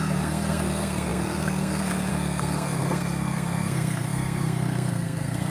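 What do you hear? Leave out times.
Motorcycle engine running steadily as the bike rides along.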